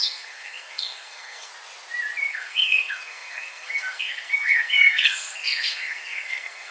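Small birds chirping and calling repeatedly, short high notes that rise and fall, over a faint steady hiss, with a few brief crackles.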